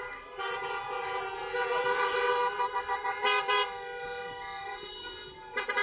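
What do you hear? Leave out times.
Many car horns honking together, overlapping long and short blasts from a slow line of passing cars, with shouting voices.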